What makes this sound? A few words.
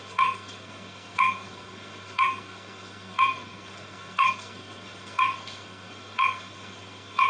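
metronome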